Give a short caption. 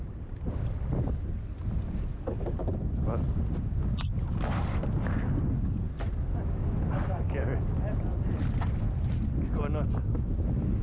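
Wind buffeting the microphone over choppy water, with waves slapping and knocking against the hull of a small aluminium fishing boat.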